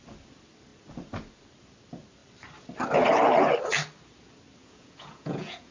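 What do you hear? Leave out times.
Shih Tzu play-growling as she tugs and shakes a fleece blanket, with soft thumps and rustles on the carpet.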